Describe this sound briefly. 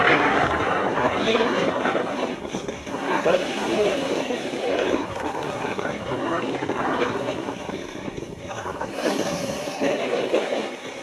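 Ski edges scraping and hissing over hard, wind-crusted snow on a downhill run, mixed with wind rushing across the camera microphone.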